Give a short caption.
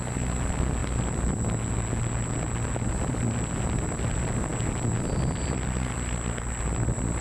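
Zion EX700 multicopter's electric motors and propellers whirring in flight, a steady drone whose low hum steps up and down in pitch as the motors change speed, over a rush of air and a thin high whine.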